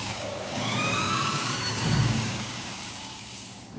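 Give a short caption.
Corded electric drill driving screws into plywood flooring, its whine rising and falling in pitch.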